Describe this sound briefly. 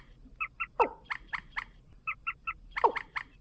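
Recorded lure calls of common moorhen and watercock played for bird trapping.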